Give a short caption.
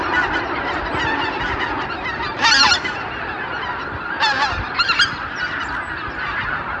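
A large flock of greater white-fronted geese calling overhead in flight: a continuous chorus of many overlapping high honks and yelps, with a few louder calls standing out.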